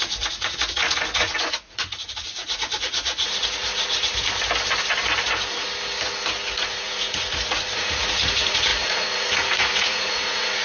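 A brush scrubbing and sweeping grit across a wooden surface in many quick, scratchy strokes, with a short break a little over a second in. A steady hum joins about three seconds in and runs under the brushing.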